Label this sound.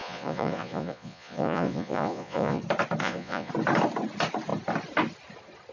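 boat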